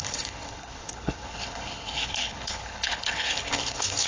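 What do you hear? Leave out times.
A silicone mould and small cast resin parts being handled: irregular peeling, scraping and rubbing noises with sharp little clicks as the mould halves are pulled apart, the cast parts are taken out, and a part is trimmed with a craft knife.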